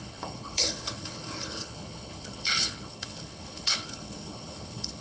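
A metal spoon clicks and scrapes against a stainless steel frying pan as a lump of pork lard is pushed into the preheated pan, with a faint sizzle. There are three sharp clicks, about a half, two and a half and three and a half seconds in.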